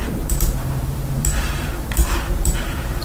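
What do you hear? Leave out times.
Computer mouse clicking: several sharp, scattered clicks as an on-screen document is enlarged.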